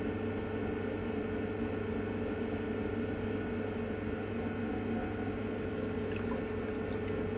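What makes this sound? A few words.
potter's wheel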